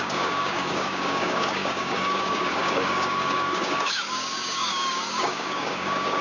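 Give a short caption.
Trailer-mounted firewood processor running: its small engine drives a steady hum, under a high whine that holds steady.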